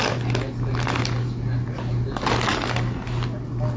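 Clear plastic bag crinkling as a bagged football jersey is handled and held up, a few short rustles with the loudest about two and a half seconds in, over a faint steady low hum.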